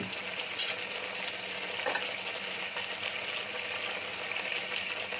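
Thick onion-tomato masala gravy simmering in a wok, a steady faint sizzle and bubbling with a few soft pops.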